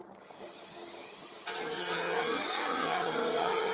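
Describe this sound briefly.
Angle grinder cutting rusty corrugated metal sheet.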